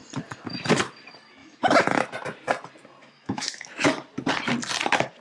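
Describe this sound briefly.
Packing tape being slit and ripped off a cardboard shipping box, and the cardboard flaps pulled open: a run of short tearing and scraping noises.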